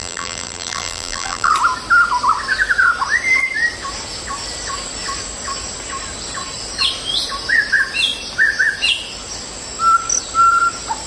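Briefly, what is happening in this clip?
Wild birds singing.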